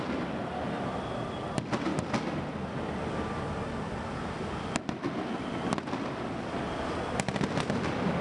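Fireworks shells bursting at a distance, about eight sharp bangs at irregular intervals over a steady background noise.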